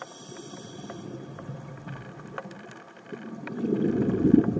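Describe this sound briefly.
Scuba diver breathing through a regulator underwater. Each breath is a short high hiss on the inhale.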